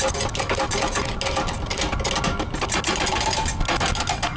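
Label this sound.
bottle jack press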